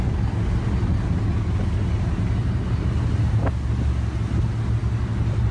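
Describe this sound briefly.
Pilot boat's engines running steadily under way, a deep, constant drone mixed with rushing water and wind on the microphone.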